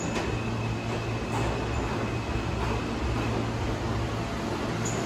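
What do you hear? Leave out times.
New York City subway train running with a steady low hum and rumble, a faint high whine and a few faint clicks.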